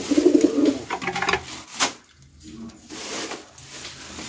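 Domestic pigeons cooing, loudest in the first second, with wing flapping and a sharp clap about two seconds in.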